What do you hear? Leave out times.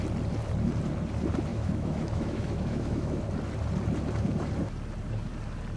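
Boat engine running under way, a steady low drone with wind buffeting the microphone.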